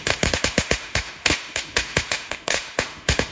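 Small 50-shot firecracker belt going off: sharp bangs in quick, uneven succession, about six a second.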